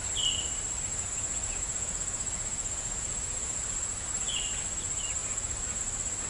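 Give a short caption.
Steady high-pitched insect drone from a riverbank thicket.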